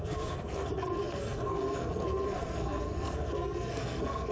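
Long acrylic nails scratching and rubbing steadily over the side of a clear plastic tumbler, making a continuous rasp.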